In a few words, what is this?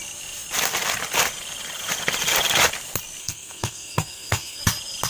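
machete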